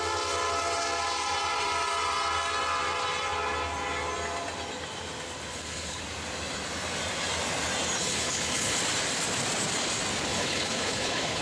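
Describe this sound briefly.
Norfolk Southern diesel locomotive's air horn sounding a long chord as the lead units pass.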